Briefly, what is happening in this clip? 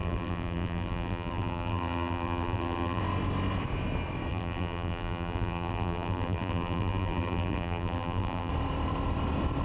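1979 Yamaha XT500's air-cooled single-cylinder four-stroke engine running under way, its pitch rising and falling as the bike accelerates through the gears.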